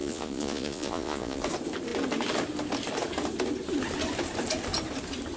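A flock of racing pigeons cooing continuously in a crowded chorus, with many sharp clicks and taps scattered through it.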